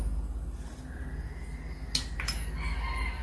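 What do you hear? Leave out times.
Sharp metal clicks as small valve-train parts are picked out of an aluminium motorcycle cylinder head with a magnetic pickup tool.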